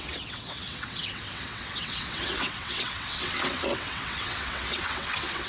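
A kea handling a wooden-stick and plastic-tube puzzle: scattered knocks and clicks as its beak works the tube and wood, over an outdoor background with small birds giving short high chirps near the start.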